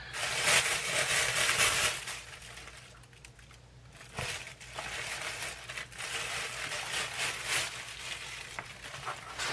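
Thin plastic bag and paper bag crinkling and rustling as a packed meal is unwrapped, in two long stretches of crackly rustle, the first the louder.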